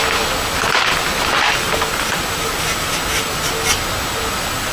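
A few brief rubbing and scraping sounds of parts being handled in the first two seconds, with a couple of faint ticks, then quiet room tone with a faint hum.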